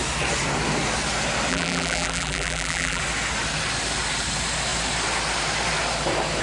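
High-pressure hot-water washer jet hissing steadily as it sprays against a van's metal side panels and windows, with a steady low hum underneath.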